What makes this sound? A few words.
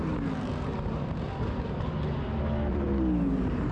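race car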